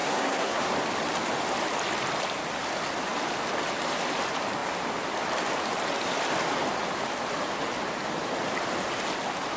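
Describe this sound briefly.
Small sea waves washing and splashing against a rocky shore as the tide comes in.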